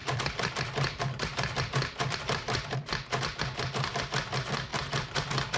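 Rapid typing on a Royal 10 manual typewriter: an even run of sharp keystrokes, about seven a second, that stops abruptly at the end.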